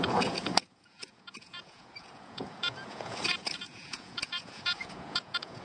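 Metal basket sand scoop digging into beach sand and sifting it: a string of short metallic clicks and rattles, some ringing briefly.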